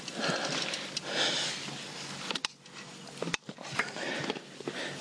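YT Jeffsy mountain bike ridden over a rocky dirt trail: tyres rolling and crunching over dirt and rock, with many sharp clicks and rattles from the bike and a brief lull about two and a half seconds in.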